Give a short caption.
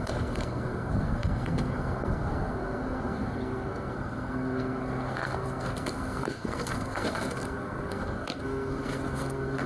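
Softballs smacking into leather fielding and catcher's mitts as the ball is thrown around the infield: sharp pops a handful of times.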